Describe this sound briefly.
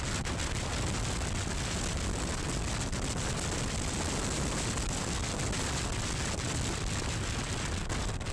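Steady wind rushing over the microphone of a BMW R1200GS Adventure at road speed, with the low running of its boxer-twin engine and tyre noise underneath.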